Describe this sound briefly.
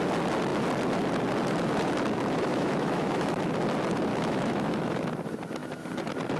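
Light aircraft in flight, heard from the cockpit: steady engine drone and wind rushing over the microphone.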